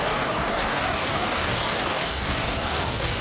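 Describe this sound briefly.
Onboard audio of a 5-inch racing quadcopter's Emax RS2205 brushless motors spinning DAL props: a motor whine that rises and falls with the throttle, over a heavy rush of wind and prop wash on the microphone.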